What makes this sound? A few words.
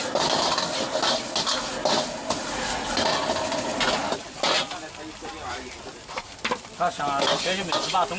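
cooking pan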